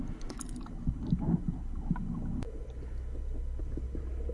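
Water around an action camera in its underwater housing: low rumbling and sloshing with a few soft knocks. A sharp click comes about halfway through, and a steadier low rumble follows it.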